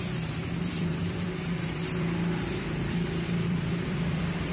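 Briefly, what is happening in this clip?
Steady roadside traffic noise with a low engine hum from passing vehicles, and a faint rustle of a thin plastic bag being twisted and tied.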